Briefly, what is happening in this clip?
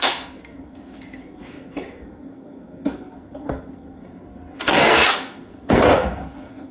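Scattered clicks, knocks and short rustling bursts of hand tools and wood trim pieces being handled on a countertop.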